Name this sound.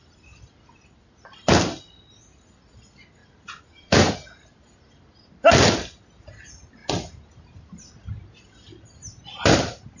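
boxing punches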